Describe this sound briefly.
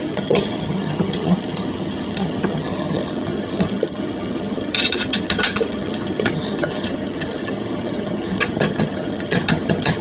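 Scattered clicks and clinks of small metal parts being handled: bolts, bracket and shock absorber of a Monorim rear suspension kit being fitted to an electric scooter. A faint steady hum runs underneath, broken by a few brief dropouts.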